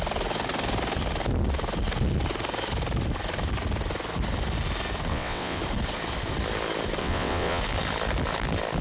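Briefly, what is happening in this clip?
Bell 412 military helicopter starting up.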